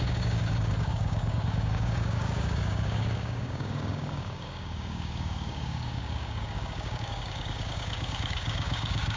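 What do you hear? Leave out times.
A 1951 Vincent Rapide's 998 cc V-twin engine runs at a steady idle.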